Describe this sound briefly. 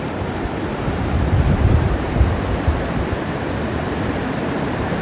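Fast mountain river rushing over rocks: a steady, even wash of white water.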